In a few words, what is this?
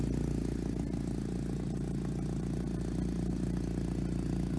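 motorcycle exhaust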